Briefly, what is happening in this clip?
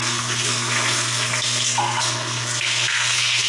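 Shower running: water spraying from a showerhead in a steady hiss, with a low steady hum underneath.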